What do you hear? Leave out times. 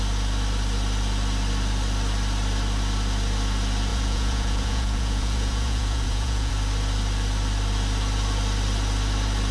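Steady low electrical hum with a faint hiss above it, unchanging.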